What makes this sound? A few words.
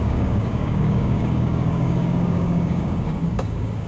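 truck engine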